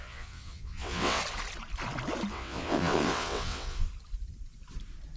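A big hooked redfish thrashing at the surface of shallow water, splashing in two bursts, about half a second in and again around two and a half seconds in.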